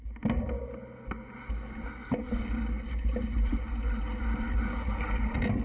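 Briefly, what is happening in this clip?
Wind buffeting the microphone of a bike-mounted action camera as a mountain bike rides over a rough dirt trail.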